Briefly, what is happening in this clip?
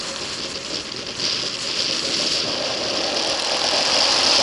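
Motorcycle engine running at track speed under wind rush on the microphone.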